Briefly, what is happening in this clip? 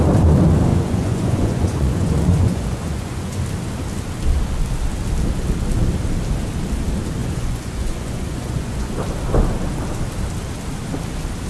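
Steady rain with rolling thunder.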